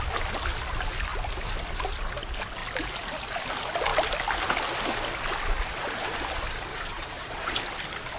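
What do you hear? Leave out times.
Water trickling and gurgling steadily, with small splashes throughout, over a low rumble that swells and fades.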